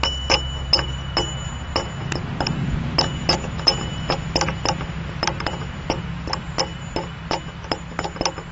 Morasko Nature Reserve - washer
a sound of a metal washer nailed to a wooden pole i found in the forest (sony d50)
24 September 2015, 12:52